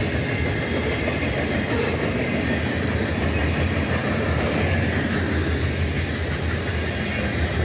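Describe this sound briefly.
Freight train of covered hopper cars and boxcars rolling past at speed.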